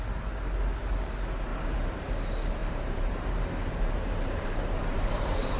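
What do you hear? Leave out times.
Road traffic on a city street.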